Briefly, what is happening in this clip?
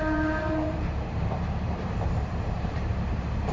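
Inside a KiHa 40 series diesel railcar running at speed: steady diesel engine and wheel-on-rail noise with clickety-clack from the track.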